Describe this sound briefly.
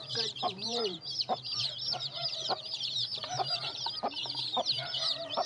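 A crowded brood of young chicks peeping constantly in high-pitched chorus, with scattered lower clucking calls among them. A steady low hum runs underneath.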